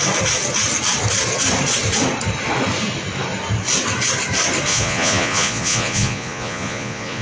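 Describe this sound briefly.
Slate pencil being scraped with a small blade.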